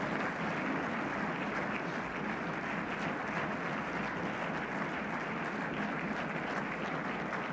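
A roomful of people applauding steadily, a dense, even clatter of many hands clapping.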